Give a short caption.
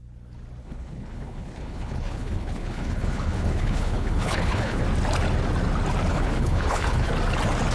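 Swimming-pool water lapping and splashing.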